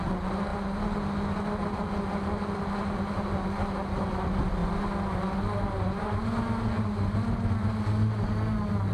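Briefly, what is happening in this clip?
Electric motors and propellers of a radio-controlled aircraft in flight, heard from a camera mounted on it: a steady loud hum with a faint high whine.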